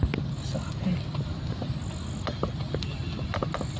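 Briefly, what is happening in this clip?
Small wood fire under a frying pan of noodles crackling.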